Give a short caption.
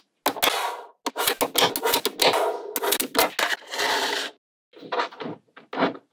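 Small magnetic balls snapping together and clattering against each other: irregular sharp clicks, some in quick runs, with brief rattling in between.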